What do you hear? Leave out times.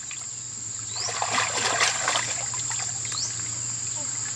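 Hands splashing and sloshing in shallow muddy water, groping among submerged tree roots, in irregular bursts of splashes. A steady high-pitched whine runs underneath.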